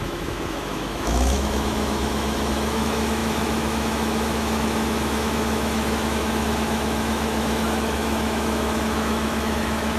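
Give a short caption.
Ajax Argo 2000 self-loading concrete mixer's engine running steadily.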